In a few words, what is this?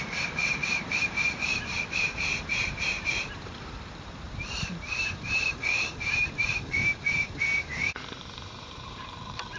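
whistle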